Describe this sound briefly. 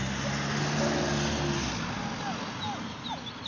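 A dog whimpering now and then.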